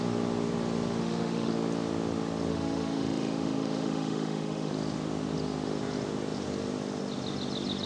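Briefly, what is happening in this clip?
E57 electromechanical air-raid siren winding down after its test signal.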